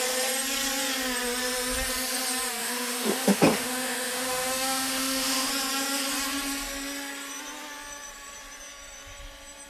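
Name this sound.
drone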